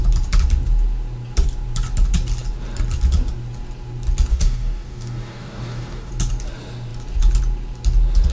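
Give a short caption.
Typing on a computer keyboard.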